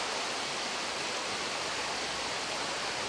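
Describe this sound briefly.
Water pouring over a river weir: a steady, even rush of falling water.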